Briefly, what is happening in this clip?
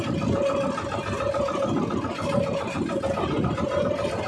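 Small outrigger fishing boat's engine running steadily with an even hum, over low rumbling wind and water noise.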